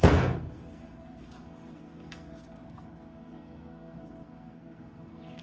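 Plastic-wrapped baking tray put down in its box: a short loud rustle and knock a moment in. After that there are only a few faint taps and paper rustles as a booklet is handled.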